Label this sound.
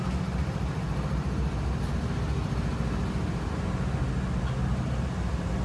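freight train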